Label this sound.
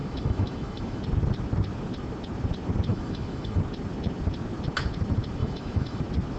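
ticking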